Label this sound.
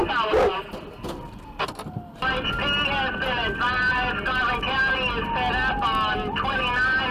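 dog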